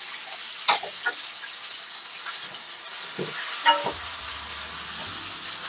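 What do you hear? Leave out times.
Chicken sizzling in a frying pan as it is turned with tongs.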